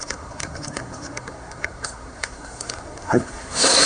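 Small clicks and light metal handling noises from a Leica M3 camera body as its baseplate comes off and the film take-up spool is pulled out, with a short scraping rustle near the end.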